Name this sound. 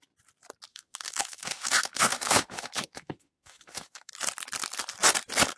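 card wrapper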